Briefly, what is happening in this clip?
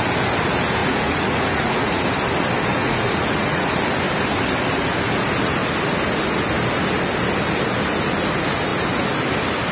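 Heavy downpour: rain pouring down in a dense, steady hiss that does not let up.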